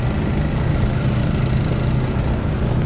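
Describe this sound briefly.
ATV engine running steadily while the quad is ridden along a dirt trail, with continuous ride noise.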